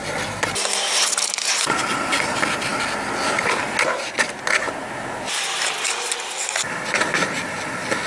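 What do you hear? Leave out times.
Skateboard doing shuv-its on smooth concrete.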